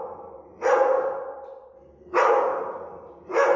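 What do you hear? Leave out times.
Mastiff-mix dog barking.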